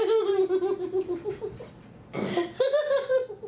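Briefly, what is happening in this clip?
A woman laughing in two bouts of rapid, pulsing laughter.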